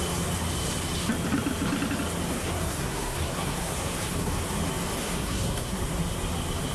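Steady low hum and rush of a busy commercial kitchen at a gas range where a stone pot of soup is heating, with a few light clinks about one and a half seconds in.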